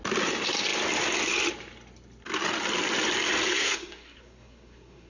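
Dry pasta poured from a cardboard box into a pot of boiling water, rattling out of the box in two pours of about a second and a half each.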